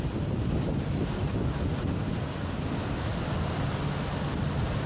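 Pontoon tour boat under way: steady wind buffeting the microphone over the rush of water from its wake, with a low, steady engine hum underneath.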